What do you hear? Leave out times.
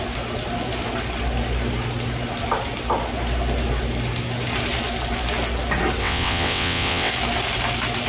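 Chopped onions and vegetables sizzling in a hot skillet.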